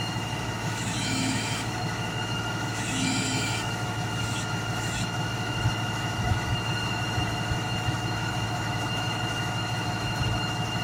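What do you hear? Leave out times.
US Jetting 4018 sewer jetter running with a steady drone, its high-pressure pump driving water through a penetrator nozzle.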